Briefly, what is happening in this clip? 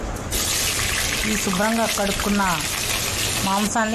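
Food frying in hot oil in a pan.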